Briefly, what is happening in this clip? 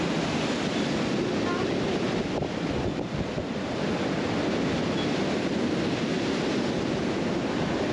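Rough sea surf breaking and washing against a concrete seawall and its steps, a loud continuous wash with wind buffeting the microphone.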